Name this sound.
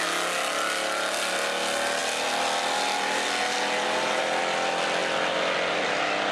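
race car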